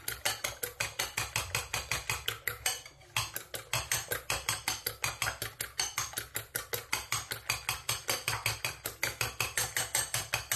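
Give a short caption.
Two eggs being beaten in a bowl for a French omelette.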